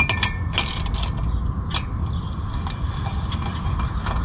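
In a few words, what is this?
ratchet wrench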